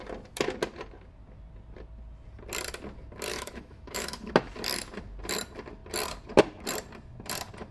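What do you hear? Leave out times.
13 mm socket ratchet wrench clicking as it loosens a nut: a long run of sharp ratchet clicks in back-and-forth strokes.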